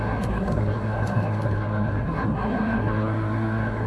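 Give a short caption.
Rally car engine heard from inside the cabin, running at steady high revs with a few brief breaks.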